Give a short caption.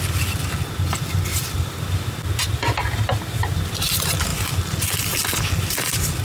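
Tissue paper and thin plastic wrapping rustling and crinkling in irregular bursts as they are handled and pulled aside.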